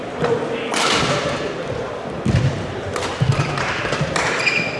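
Badminton rally: a sharp crack of a racket striking the shuttlecock about a second in, players' feet thudding on the court, a brief shoe squeak and another racket hit near the end.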